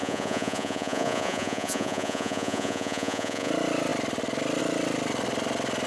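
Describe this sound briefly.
Enduro dirt bike engine running while riding along a trail, its note rising and falling with the throttle.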